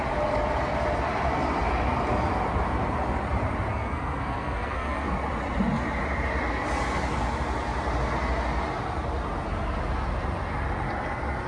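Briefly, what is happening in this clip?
Steady low rumble and hum of a MARTA rapid-transit train, with no distinct events.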